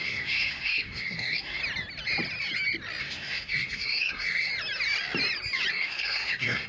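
A large flock of parrots calling all at once: a dense, unbroken chatter of many overlapping high squawks.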